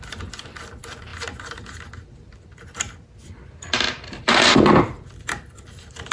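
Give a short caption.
Irregular clicks, taps and knocks of hand tools and small metal and plastic parts being handled while an X-Carve CNC machine is taken apart.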